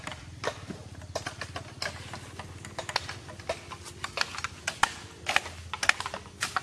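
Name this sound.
chopping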